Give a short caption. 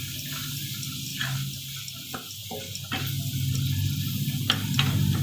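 Spatula stirring and scraping an onion-and-spice masala frying in oil in a kadai: a steady sizzle with irregular clicks of the spatula against the pan.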